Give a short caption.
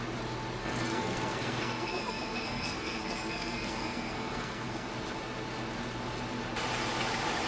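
Steady low machinery hum under a rushing noise.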